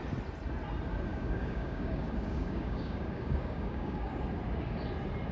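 New York City subway train running steadily on the tracks.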